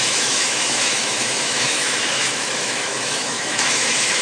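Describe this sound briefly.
Chicken pieces and a lemongrass, garlic and chilli paste sizzling in hot oil in a steel wok while being stirred with a metal spatula.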